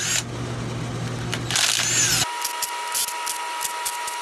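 Cordless impact gun running in two short bursts, its motor whine rising and falling, as it spins out cylinder-head bolts on a Copeland semi-hermetic compressor.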